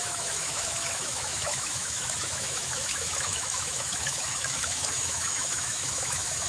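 Water running steadily along a small irrigation ditch, a continuous trickling stream, with a thin, steady high-pitched tone over it.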